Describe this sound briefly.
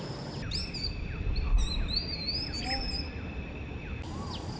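Outdoor ambience of birds chirping and insects calling over a low steady rumble.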